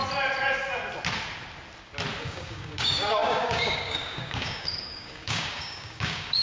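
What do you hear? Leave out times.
A basketball game in an echoing sports hall: the ball bouncing on the wooden floor and sneakers squeaking in short high chirps.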